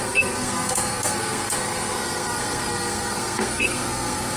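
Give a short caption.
Bench DC power supply being set by hand.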